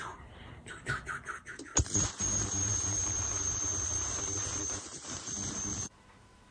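Ultrasonic cleaner running with a steady low hum and a high whine as it washes polishing compound out of a watch bracelet. It starts suddenly about two seconds in and cuts off about four seconds later, after a few faint handling ticks.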